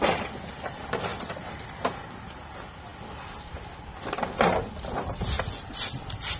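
Bundled-straw hand broom sweeping in quick, short strokes that come two to three a second from about five and a half seconds in, after a few scattered scratches and scuffs.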